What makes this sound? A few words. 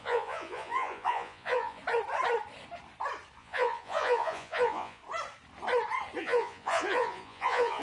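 dog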